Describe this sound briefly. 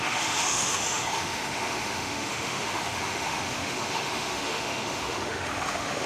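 Engine of a Craftsman 19.5 horsepower lawn tractor running steadily under way.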